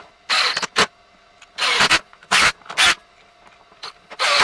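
Screws being driven into the plastic housing of a Ryobi EID 600 RS impact drill: six short, irregular scraping bursts as each screw is turned.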